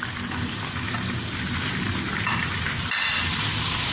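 Browned onions and ginger-garlic paste frying in oil in a pot, a steady sizzle that jumps suddenly louder and brighter about three seconds in while the mixture is stirred with a spatula.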